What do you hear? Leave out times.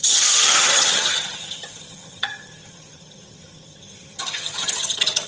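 Boiled masoor dal poured into hot mustard-oil tempering of spices and green chilli in a stainless-steel pan.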